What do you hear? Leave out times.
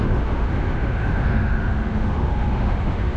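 Nankai Railway electric train running on the line, heard from inside the cab: a steady rumble of wheels on rail with occasional rail-joint clicks.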